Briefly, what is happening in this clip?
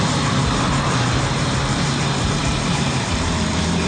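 Steady street traffic noise: a low engine hum with the general rumble of road traffic.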